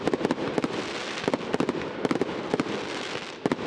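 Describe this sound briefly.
Fireworks display firing: a rapid, unbroken string of sharp bangs and pops as comets launch and shells burst.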